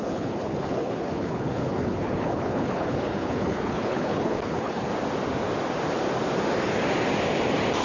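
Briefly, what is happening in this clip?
Pacific Ocean surf breaking and washing up the beach.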